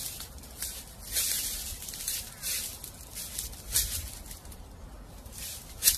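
Footsteps crunching through dry fallen leaves, a step about every second, over a steady low rumble of wind.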